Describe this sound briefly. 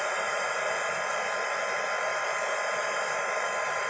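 Craft heat embossing tool (heat gun) running steadily, its fan giving an airflow hiss with a steady whine, as it melts embossing powder.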